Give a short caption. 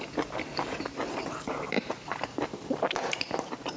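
Close-miked chewing and lip-smacking of tender braised beef eaten off the bone: irregular wet smacks and small clicks.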